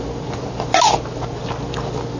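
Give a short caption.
Close-miked chewing and crunching of wraps of crisp napa cabbage with gwamegi, with irregular crisp crunches throughout.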